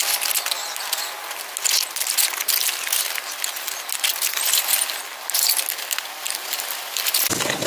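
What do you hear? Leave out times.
Large fresh leaves rustling and crinkling as they are handled and pinned together with small twig pegs, in a faint run of small, sharp crackles and clicks.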